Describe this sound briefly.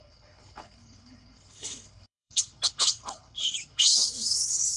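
Infant macaque crying in distress.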